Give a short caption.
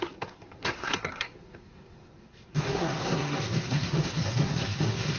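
Frozen blueberries pattering and rattling as they pour into a stainless steel mesh sieve.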